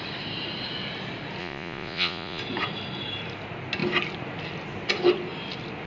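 Slotted spatula knocking and scraping against a pan while tossing pasta: a scattering of sharp clicks, the loudest about five seconds in, over a faint steady hiss.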